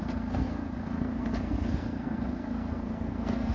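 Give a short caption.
A boat engine running steadily at an even pitch, mixed with wind buffeting the microphone and water rushing past the hull.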